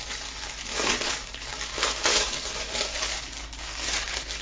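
Plastic wrapping crinkling and crackling in irregular bursts as it is pulled open around a bundle of bagged diamond painting drills.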